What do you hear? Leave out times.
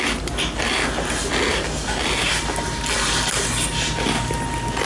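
Cereal being chewed with the mouth closed, a run of small crunches.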